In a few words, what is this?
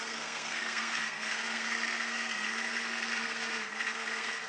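toilet seat cleaner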